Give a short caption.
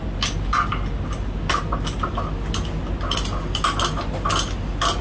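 Hand tools and small metal engine parts clinking as they are handled: irregular light metallic clicks, several close together at times, over a faint steady low hum.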